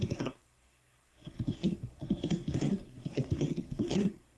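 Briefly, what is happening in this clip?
Typing on a computer keyboard.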